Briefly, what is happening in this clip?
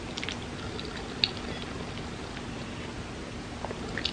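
Close-miked eating of creamy elbow pasta: soft wet chewing and lip smacks.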